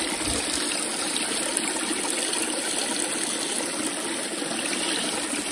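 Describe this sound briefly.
Small brook trickling and splashing over stones, with water spilling over the rim of a wooden trough.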